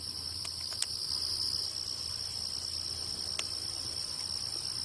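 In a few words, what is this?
insects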